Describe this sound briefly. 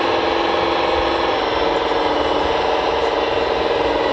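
Scale RC Bobcat T770 compact track loader's electric motors whining steadily while it works, the pitch shifting a little a couple of times as the drive and lift change load.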